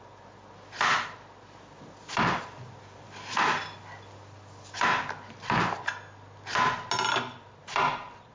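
A series of sharp knocks, seven of them, spaced unevenly about a second apart, with a short rattle after the one near the end.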